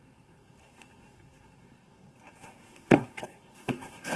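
Scattered red-hot fragments of a burst ferrocerium lighter flint crackling: quiet at first, then a sharp snap about three seconds in and two smaller snaps near the end.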